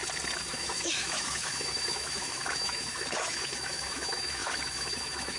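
Water trickling steadily in a shallow muddy stream, with a few faint splashes.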